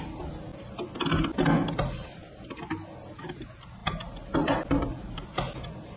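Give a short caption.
Irregular clicks, taps and knocks of small plastic and metal parts being handled and fitted into an amplifier chassis.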